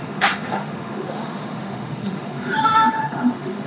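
A sharp click about half a second in, then one short high-pitched call near three seconds in, over steady low room noise.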